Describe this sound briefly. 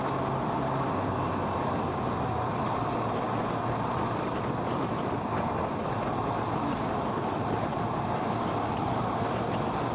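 Kawasaki motorcycle running under way, a steady engine hum beneath wind and road noise.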